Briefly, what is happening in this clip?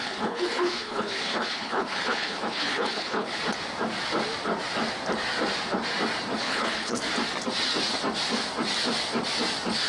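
Two steam locomotives working a double-headed train, LMS Jubilee 4-6-0 45690 Leander and LMS 8F 2-8-0 48151.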